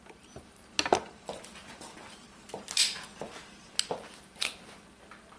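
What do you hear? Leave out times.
Scattered sharp clicks and snaps of a Cold Steel Recon 1 folding knife being worked by hand while its pivot screw is set with a Torx driver.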